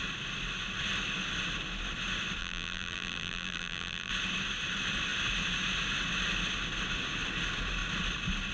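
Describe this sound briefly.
Motorcycle riding at speed: steady engine and road noise mixed with wind rushing over the microphone, and a few thumps from bumps or buffeting.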